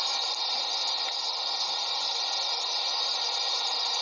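Steady hiss like static, even and unchanging, with no voice over it.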